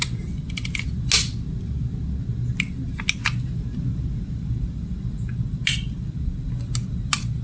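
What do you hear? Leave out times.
Scattered sharp clicks and light knocks from a Colt 1911 Government Model CO2 BB pistol as its slide is worked forward off the frame and handled.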